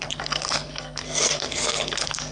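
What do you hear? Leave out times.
Plastic snack packet of Big Sheet crinkling and crackling as it is opened and handled.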